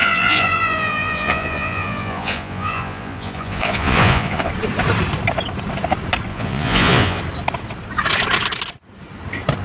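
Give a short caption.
Hands working the plastic base and bolt of a car armrest console: rustling and knocks.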